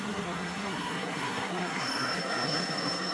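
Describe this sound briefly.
Roll-to-roll heat transfer printing machine running: a steady mechanical hum and whir from its motors and fans.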